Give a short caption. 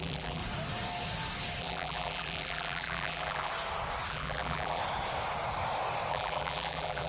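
Fokker VFW-614 jet airliner's two over-wing Rolls-Royce/SNECMA M45H turbofans at takeoff power as it lifts off and climbs away.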